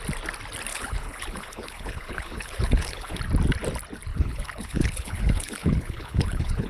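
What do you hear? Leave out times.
River water lapping and splashing against the side of a moving wooden boat, with wind buffeting the microphone.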